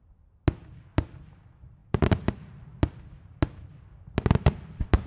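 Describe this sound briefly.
Daylight fireworks.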